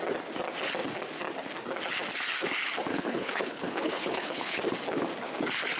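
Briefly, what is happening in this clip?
Fireworks display going off in a rapid, continuous barrage of bangs and pops, with several longer spells of crackling.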